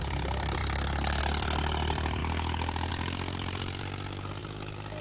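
A farm tractor's diesel engine running hard under load, pulling a disc harrow through loose soil. It is a steady low engine note with a fast rattle over it, easing slightly toward the end.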